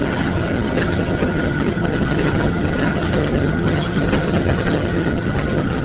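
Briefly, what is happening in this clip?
Wheeled suitcases and a luggage trolley rolling over a tiled floor, a continuous rumble with the wheels clacking over the tile joints, mixed with footsteps. A faint steady hum runs underneath.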